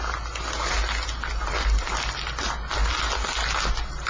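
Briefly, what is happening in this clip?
Clear plastic packaging bag crinkling and rustling as it is handled and opened, with irregular sharp crackles.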